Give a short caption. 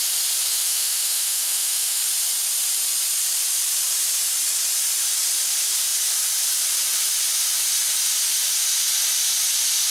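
Plasma cutter on a circle-cutting attachment cutting 304 stainless steel sheet: a loud, steady hiss while the arc is running.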